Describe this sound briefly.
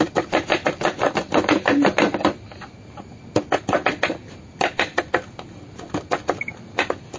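Kitchen knife chopping a green bell pepper on a wooden cutting board.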